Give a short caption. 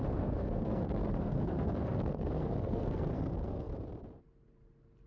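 Bass boat running at speed: loud wind buffeting the microphone over the rush of the hull through the water.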